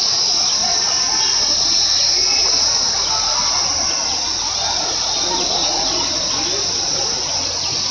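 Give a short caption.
Steady, high-pitched insect chorus shrilling without a break.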